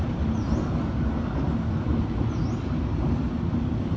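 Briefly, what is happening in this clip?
Small diesel shunting locomotive running at low power as it moves slowly along the station track; its engine makes a steady low rumble.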